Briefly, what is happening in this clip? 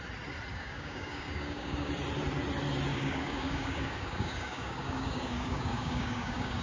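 Tobu 50000-series cars rolling slowly past on the rails as they are hauled.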